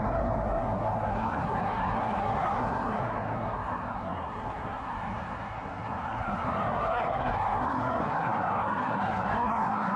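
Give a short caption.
Boeing 777 freighter's twin GE90 turbofan engines running at taxi power: a steady jet rush that swells and eases in slow waves as the aircraft taxis and turns toward the listener.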